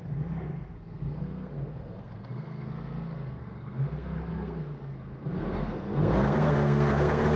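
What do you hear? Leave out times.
Stripped-down Polaris RZR Turbo side-by-side engine revving up and down in repeated short bursts as it is driven around.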